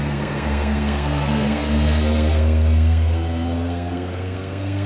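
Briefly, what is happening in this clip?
Rally car engines running at high revs.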